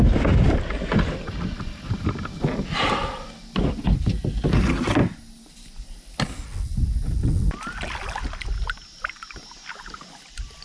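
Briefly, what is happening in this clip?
Knocks, thumps and rustling on a yellow plastic sit-on-top kayak's hull and seat as a person shifts about in it, with low rumble on the microphone.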